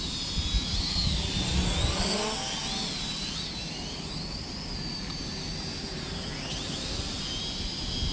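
Holy Stone HS155 mini quadcopter in flight: a thin, high motor-and-propeller whine that wavers up and down in pitch as it manoeuvres, with wind rumbling on the microphone, stronger near the end.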